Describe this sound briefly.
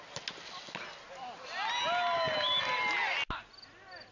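Players and spectators shouting during a soccer game.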